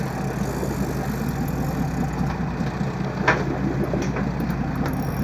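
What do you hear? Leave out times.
Boat engine running steadily at low revs.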